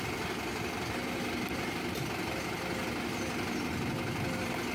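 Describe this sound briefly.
Steady low engine rumble of road vehicles idling, with a few faint clicks.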